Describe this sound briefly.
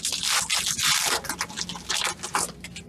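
A trading-card pack wrapper being torn open and crinkled: a few sharp clicks.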